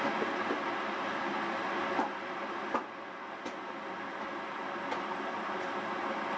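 Electric kettle heating water: a steady hiss with scattered sharp ticks and pops from the heating kettle, and a short falling squeak near the end.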